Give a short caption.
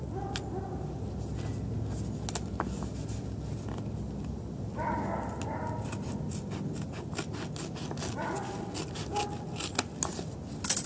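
Hands handling a nylon disc golf backpack.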